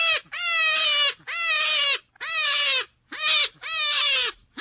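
An animal calling over and over: about seven loud calls in quick succession, each about half a second long and falling slightly in pitch, with short gaps between them.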